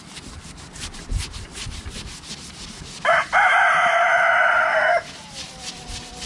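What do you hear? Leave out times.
A cloth rag is rubbed in repeated wiping strokes over a fiberglass boat deck.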